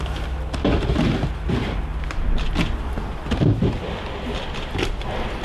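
Cardboard parcels being tossed, caught and set down on a stack, heard as a few scattered knocks and thumps, the heaviest about three seconds in.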